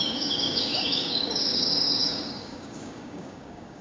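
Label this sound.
whistling tones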